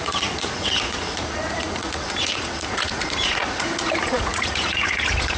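Water trickling and pouring out of a plastic bag into a small tub pond, with faint crinkles and clicks from the plastic as the bag is tipped and handled.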